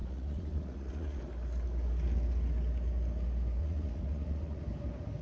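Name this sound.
metro train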